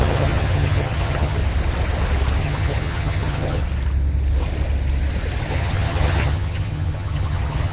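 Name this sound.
sea waves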